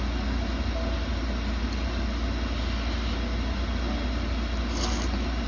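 Steady low hum of a window air conditioner running, with a short slurp of noodles about four and a half seconds in.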